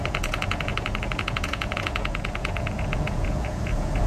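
Magnetic stir bar spinning in a glass beaker on a stir plate, clicking against the glass in a quick, even ticking of about a dozen a second. The ticking thins out and stops about three seconds in as the stirring ends.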